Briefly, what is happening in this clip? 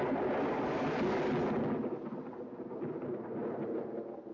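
A thunderclap that breaks at once into a long rolling peal.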